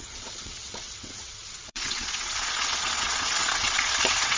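Pieces of pointed gourd (parwal) sizzling in hot oil with cumin in a kadhai. After a short break about two seconds in, the sizzle is louder and fuller.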